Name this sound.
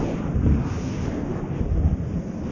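ear massage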